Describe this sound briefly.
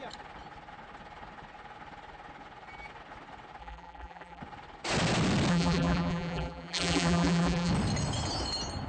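Twin-barrel 23 mm anti-aircraft autocannon, a ZU-23-2 mounted on a truck, firing long bursts.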